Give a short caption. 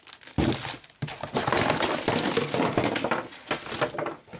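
Cellophane-wrapped craft packages and cardboard boxes crinkling and rustling as they are handled.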